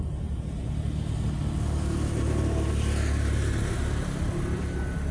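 A motor vehicle drives past, its engine and road noise swelling to a peak about two and a half seconds in and then fading away.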